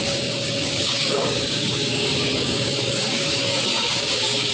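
Meats and sausages sizzling on an Argentine parrilla grill: a steady hiss, with a faint steady hum underneath.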